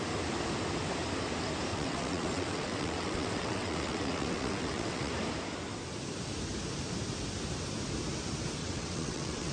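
Waterfall: water pouring and splashing in a steady, dense rush, dipping slightly in level about five and a half seconds in.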